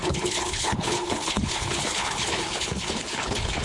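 A handheld power tool chipping into the brick and mortar of an old chimney, a loud steady rattling hammer that starts abruptly.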